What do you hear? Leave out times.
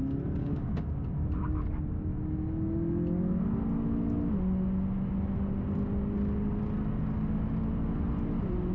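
McLaren 570S's twin-turbo V8, heard from inside the cabin while the car is driven hard on track.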